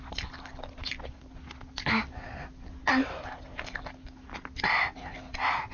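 Close-miked eating sounds of sauce-coated fried chicken: the crust tearing apart by hand, then biting and chewing with wet, sticky mouth smacks and clicks. Several louder smacks stand out, over a faint steady hum.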